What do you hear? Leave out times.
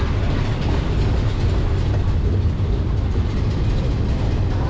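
BNSF double-stack intermodal freight train's loaded well cars rolling past: a steady, deep rumble of steel wheels on the rails.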